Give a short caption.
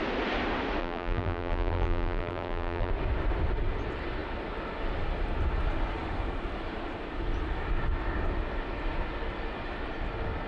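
Scoot Boeing 787's Rolls-Royce Trent 1000 engines on final approach.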